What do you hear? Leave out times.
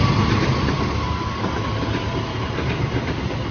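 A train passing through the station, its wheels clattering over the rail joints.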